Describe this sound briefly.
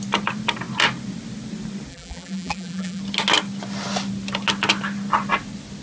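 Sharp irregular clicks and taps of small hard plastic parts being handled: the Seek Thermal XR camera and its clear plastic carry case.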